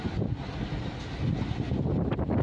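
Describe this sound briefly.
Road and wind noise inside a moving car, with wind buffeting the microphone in gusts.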